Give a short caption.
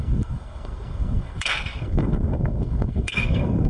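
Baseball bat striking pitched balls in batting practice.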